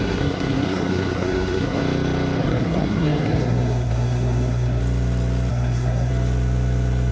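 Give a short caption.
Small gas engine of a hydraulic log splitter running steadily while firewood rounds are split.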